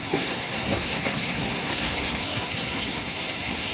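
A steady rushing hiss, with a couple of faint soft knocks in the first second.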